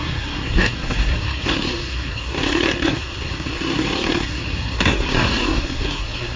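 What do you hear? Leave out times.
Motorcycle engine running with the throttle rising and falling, mixed with steady clattering and scraping knocks throughout.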